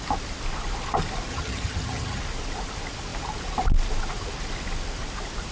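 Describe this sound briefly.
Kayak drifting in still creek water: scattered small drips and ticks of water at the hull over a steady low rumble.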